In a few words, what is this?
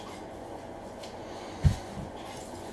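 thump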